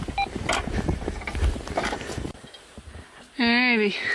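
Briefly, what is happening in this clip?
Snow being brushed and knocked off solar panels: scattered knocks and scraping over a low rumble.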